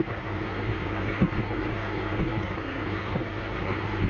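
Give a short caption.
Steady fan-like mechanical hum with a constant drone and a faint high tone, under irregular soft low thumps.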